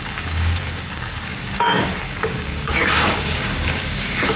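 Mutton fat sizzling in its masala in a kadhai, being stirred with a spatula that scrapes against the pan. A single sharp metal clank comes about two seconds in.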